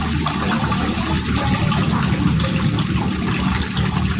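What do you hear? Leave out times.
Water running down the face of a stone water-wall fountain and splashing steadily into its small pond basin.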